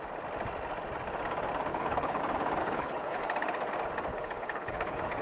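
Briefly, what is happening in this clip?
Rental go-kart's small engine running at speed, with the kart's chassis and steering rattling and vibrating, a loud steady buzz.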